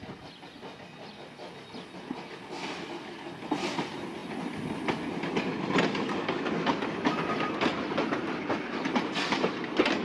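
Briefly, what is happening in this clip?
Steam train passing close by.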